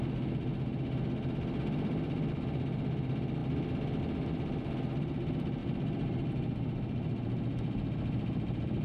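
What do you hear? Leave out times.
Car engine and tyre noise heard from inside the cabin while driving: a steady low drone that holds even throughout.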